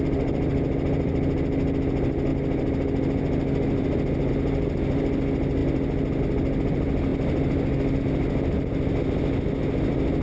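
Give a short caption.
A helicopter's engine and rotor running steadily in flight, giving a constant low hum.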